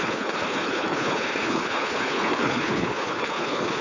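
Ocean surf rolling in and washing up the beach: a steady rushing wash of waves.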